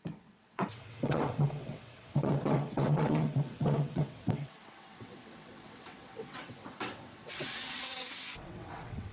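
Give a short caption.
Homemade sander, an electric motor driving a sanding disc on a long shaft, running and grinding bark off a log.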